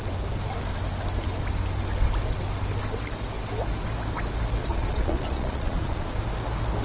Stankovany, Slovenská republika - Mineral spring in Rojkov
mineral spring in Rojkov travertine heap
Stankovany, Slovakia, 29 August 2012